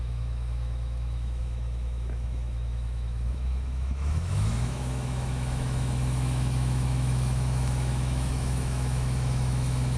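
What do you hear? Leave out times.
Truck engine running loudly and steadily.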